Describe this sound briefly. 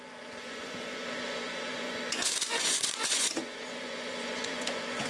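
MIG welder running at a high setting off a portable lithium battery power station.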